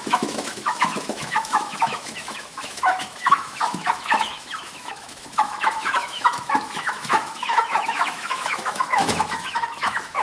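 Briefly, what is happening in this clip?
Chickens clucking, a steady run of short calls.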